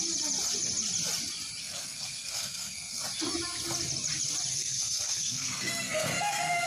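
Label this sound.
rooster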